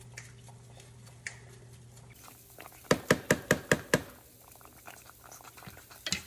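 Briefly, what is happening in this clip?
A spatula stirring a pot of thick bubbling grits.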